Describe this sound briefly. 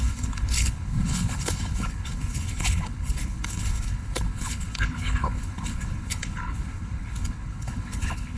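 Mallard drake foraging with its bill in dry leaves and soil: leaf rustling with about a dozen sharp, irregularly spaced clicks.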